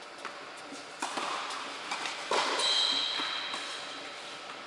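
Tennis ball struck by rackets a few times in an echoing indoor tennis hall, the loudest hit about two and a half seconds in. A brief high squeak follows it.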